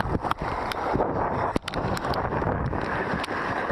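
Wind buffeting a handheld camera's microphone over the wash of breaking surf, broken by many brief crackles and dropouts as the camera is jostled.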